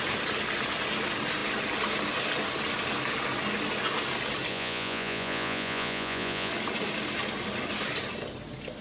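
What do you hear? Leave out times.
A few light knocks.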